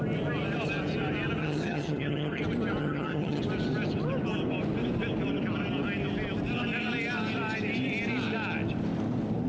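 Several vintage racing hydroplanes running at speed in a heat, heard as a steady, loud engine drone with whines that waver up and down in pitch.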